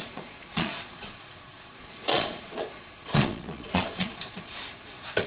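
A Siberian Husky puppy moving about and playing with a vacuum cleaner's cord, making scattered knocks and taps, the loudest about two seconds in.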